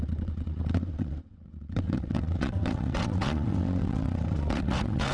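Polaris Scrambler XP 1000 ATV's parallel-twin engine idling through its exhaust, then revved in a series of throttle blips from about one and a half seconds in, each falling back in pitch, with sharp cracks between them. The sound drops out briefly about a second in.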